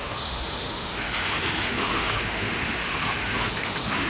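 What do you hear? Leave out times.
Steady hiss of background noise, with a few faint clicks.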